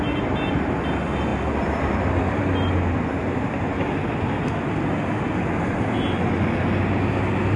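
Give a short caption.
Busy multi-lane city road traffic of cars, buses, motorbikes and auto-rickshaws: a steady wash of engine and tyre noise.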